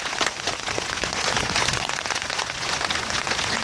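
Rain falling steadily, with many individual drops striking sharply all through.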